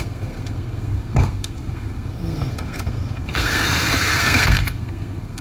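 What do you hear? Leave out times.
Cordless drill driving screws into a metal battery tray. The motor whine comes in three spells.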